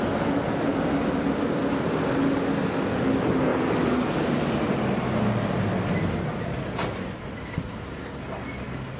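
Passenger train running past on the main line, a steady rumble with a low tone that falls in pitch about four and a half seconds in; the level drops about six and a half seconds in.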